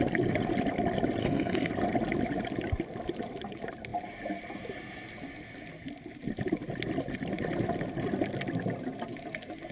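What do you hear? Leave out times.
Underwater bubbling from a scuba diver's exhaled breath, coming in long stretches with quieter gaps between them.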